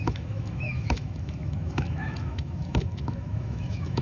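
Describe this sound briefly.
Scattered sharp clicks and light handling noises from a toy monster truck being taken out of its box and packaging, over a low steady hum.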